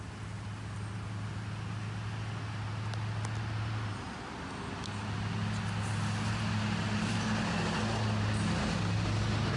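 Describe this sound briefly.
A motor vehicle's engine running with traffic noise.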